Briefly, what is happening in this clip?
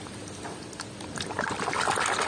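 Muddy water in a tub splashing and sloshing as a hand scrubs a small plastic toy truck under the surface.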